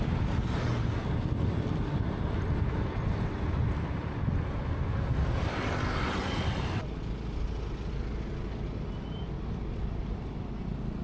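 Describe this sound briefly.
Road traffic noise.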